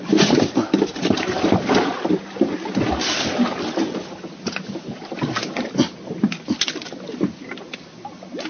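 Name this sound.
boat knocking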